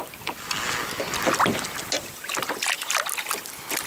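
Water lapping and slapping faintly against a plastic kayak's hull, heard as irregular small clicks and splashes that come thicker in the second half.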